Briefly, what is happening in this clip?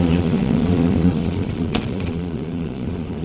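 PAZ Vector Next city bus engine and road noise heard from inside the bus while it moves.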